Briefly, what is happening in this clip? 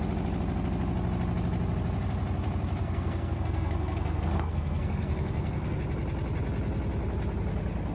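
Beko washing machine drum spinning with a loud low hum and a fast, rapid rhythmic banging, the machine's banging fault.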